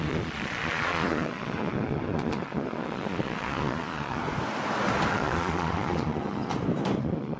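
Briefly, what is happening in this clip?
Road traffic passing close on a highway bridge, a heavy truck among the vehicles.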